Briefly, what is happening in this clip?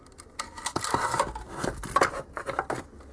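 Laser-cut black plastic box being handled and fitted against the steel casing of an ATX power supply: scraping, rubbing and sharp clicks of plastic on metal.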